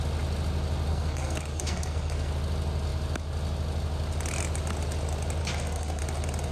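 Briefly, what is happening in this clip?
Stihl chainsaw running steadily at idle.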